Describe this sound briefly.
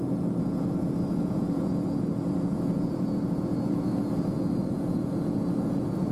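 Inside the cabin of a Boeing 777-200 in the climb, its Pratt & Whitney PW4000-series turbofans at climb power.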